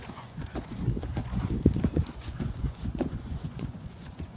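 Hoofbeats of an Oldenburg mare trotting on grass, a run of soft, even thuds that grow fainter near the end as she moves away.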